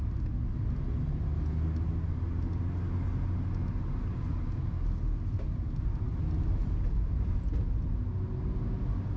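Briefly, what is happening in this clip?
Mazda ND Roadster's four-cylinder engine running as the car is driven along a winding road, its note rising and falling with the throttle. Wind and road noise from the open cockpit lie under it.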